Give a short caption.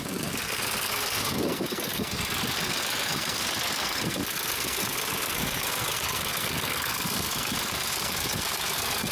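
Ford 3000 tractor's three-cylinder engine running steadily under load as it pulls a mounted plough through stubble.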